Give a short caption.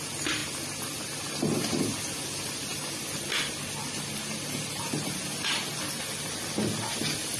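Breaded cassava pieces deep-frying in a wok of hot oil.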